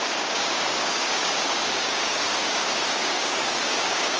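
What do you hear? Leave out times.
Waterfall and whitewater rushing over a weir and rock ledges: a loud, steady, unbroken water noise.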